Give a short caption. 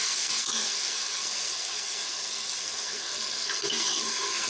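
Onions and ginger-garlic paste sizzling in hot ghee in a pan as they are stirred and fried.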